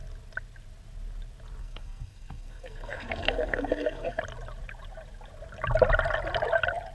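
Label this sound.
water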